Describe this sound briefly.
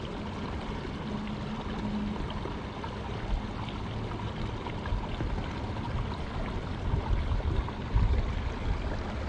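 Steady wind rushing outdoors.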